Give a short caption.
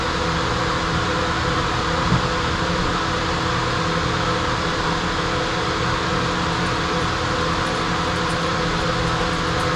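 Self-service car wash high-pressure wand spraying steadily, a constant hiss of water over the steady hum of the wash pump. A short run of clicks comes late on.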